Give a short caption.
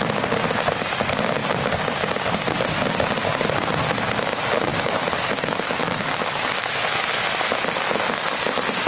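Dense barrage of aerial fireworks: many shells bursting at once, a continuous mass of crackling and bangs with no let-up.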